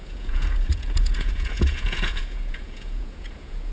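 Downhill mountain bike passing close by on a dirt trail: tyres rolling and skidding through loose dirt and the bike's chain and frame rattling, loudest about a second in, then fading.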